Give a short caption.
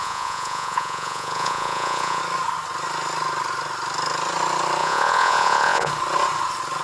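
Dirt bike engine running steadily as the bike is ridden along a trail, its note rising and falling with the throttle.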